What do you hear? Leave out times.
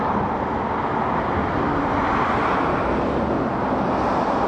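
Traffic on a dual-carriageway trunk road: the steady noise of cars, vans and lorries, mostly tyre noise on tarmac, swelling and fading several times as vehicles pass.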